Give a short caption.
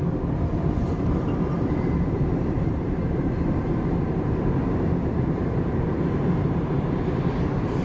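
Steady road noise of a moving car heard from inside the cabin: a deep, even rumble of tyres and engine at cruising speed.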